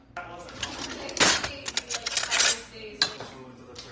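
Ceramic bowls and plates clinking and knocking against each other as a bowl is taken from a kitchen cupboard, with several sharp clatters, the loudest about one and a half seconds in.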